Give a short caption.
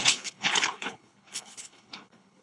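A sheet of paper rustling and sliding in several short bursts as it is handled.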